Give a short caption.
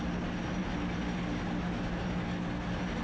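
Schwarzkopf Speed Racer coaster train climbing its electric spiral lift: a steady hum from the lift drive, with wheels rumbling on the steel track.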